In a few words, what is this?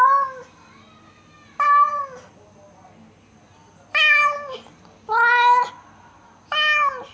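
cat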